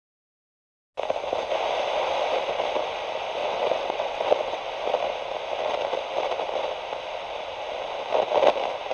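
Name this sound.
static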